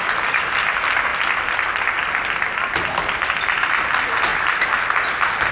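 Spectators applauding steadily, a dense mass of many people's claps.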